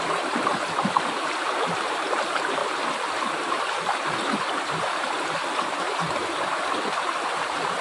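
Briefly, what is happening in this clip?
Rocky mountain stream flowing over small cascades between boulders: a steady, even wash of running water that does not change.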